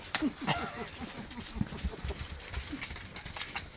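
Several horses milling about close by: hoof steps with scattered sharp knocks and clicks, and a short, low vocal sound that falls in pitch about half a second in.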